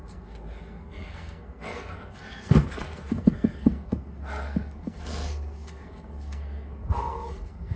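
A heavy thud about two and a half seconds in, then a quick run of knocks, as a pair of dumbbells is set down on the patio mat. Hard breathing from the exerciser follows.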